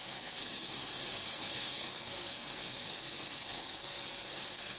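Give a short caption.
NDJ laser cutting machine cutting MDF, running with a steady, high-pitched hiss of rushing air and fans.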